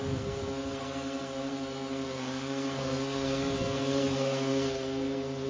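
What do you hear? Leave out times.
Petrol lawn mower engine running steadily at cutting speed.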